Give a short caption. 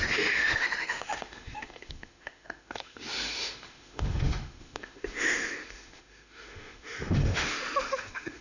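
Two people wrestling on a bed and floor: scuffling and rustling, with several heavy thumps of bodies landing, and bursts of laughter.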